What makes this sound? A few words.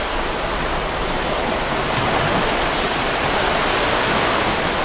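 ambient noise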